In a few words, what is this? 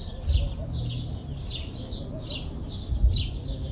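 rooster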